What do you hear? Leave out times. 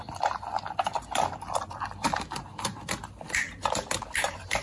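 A puppy eating from a stainless steel bowl, chewing and crunching dry kibble.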